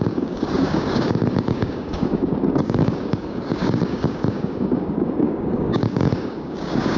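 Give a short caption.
Fireworks display: many aerial shells bursting one after another in a dense, overlapping run of bangs and crackling.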